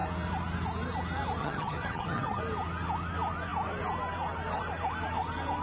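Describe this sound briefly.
Several emergency-vehicle sirens sounding at once.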